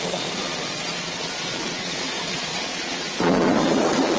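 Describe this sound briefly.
A thunderstorm: heavy rain falling steadily.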